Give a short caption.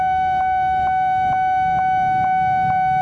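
Railway level crossing warning alarm ringing on and on: a steady high tone with an even beat of strikes running through it, and a low rumble underneath.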